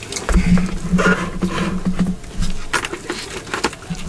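Gloved hands handling and turning a plastic full-size football helmet: soft rubbing and crinkling with a few light clicks and knocks.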